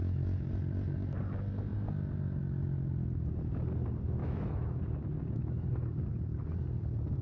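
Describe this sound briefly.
Pit bike engine running as it is ridden along a dirt trail.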